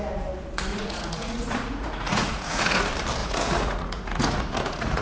international conference - PS
(1oo years)